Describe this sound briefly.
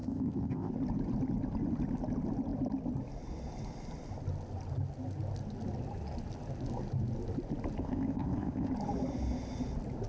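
Underwater ambience.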